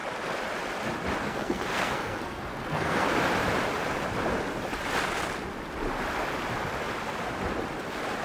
Kıran Mahallesi, Menteşe/Muğla, Turkey - Waves 2
Karya Beach Camp, night time, sounds of waves by the rocks
Unnamed Road, Menteşe/Muğla, Turkey, 31 July 2017